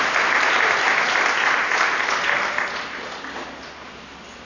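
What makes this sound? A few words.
applause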